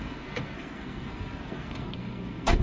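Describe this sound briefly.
Heavy rain falling on a car, with traffic passing on the wet road.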